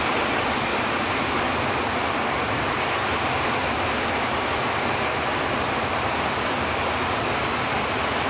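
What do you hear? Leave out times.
Heavy rain pouring down onto a paved road, a steady dense hiss without a break.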